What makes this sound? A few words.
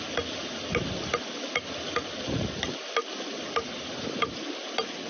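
wood chopping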